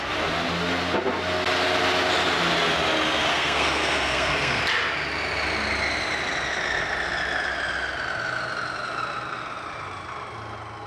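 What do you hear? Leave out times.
Benchtop table saw running and cutting wooden boards for a subwoofer box, its motor and blade loud.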